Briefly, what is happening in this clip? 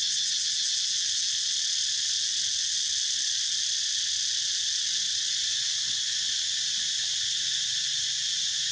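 A loud, steady chorus of insects: dense high buzzing with no breaks.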